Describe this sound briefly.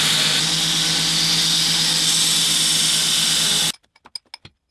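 Belt grinder running with a steel plate pressed against the moving belt: a steady motor hum under a loud grinding hiss.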